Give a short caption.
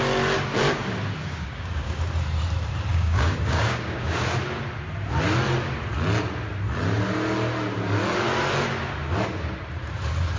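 Monster truck engine running loud, revving up and falling back several times in long surges.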